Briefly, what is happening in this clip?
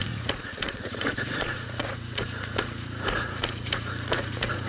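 Small dirt bike engine running faintly at idle.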